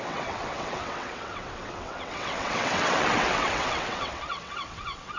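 Waves washing, swelling to a peak midway and easing off, with a bird giving a quick series of short, repeated cries, about three a second, in the second half.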